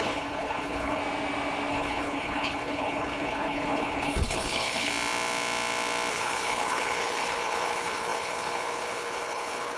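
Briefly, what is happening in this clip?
AC TIG welding arc on aluminum buzzing steadily.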